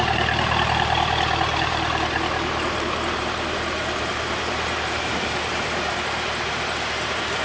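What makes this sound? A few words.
car engine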